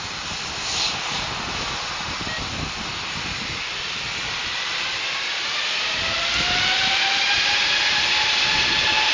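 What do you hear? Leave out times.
Airbus A320neo's Pratt & Whitney PW1100G geared turbofans spooling up to takeoff thrust.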